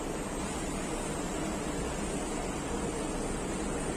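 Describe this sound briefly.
Steady, even rushing background noise of a workshop, with no distinct tool strikes or clinks.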